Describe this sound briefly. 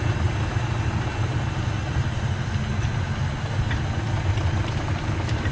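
Low, steady rumble of idling vehicle engines that cuts in abruptly.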